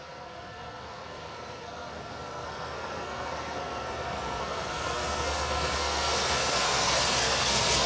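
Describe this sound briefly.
Volvo truck approaching.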